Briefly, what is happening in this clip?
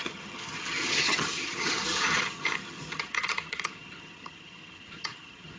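Cardboard lid of an old model-train box being lifted off.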